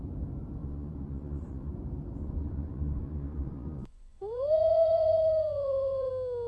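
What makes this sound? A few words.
wolf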